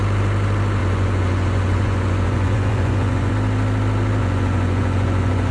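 Case backhoe's diesel engine running steadily at a constant speed, a low even hum with a faint steady high whine above it, while the backhoe arm is worked.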